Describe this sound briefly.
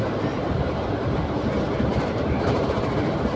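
Double-decker bus running along the road, heard from the upper deck: a steady engine drone and road noise, with knocks and rattles from the bodywork.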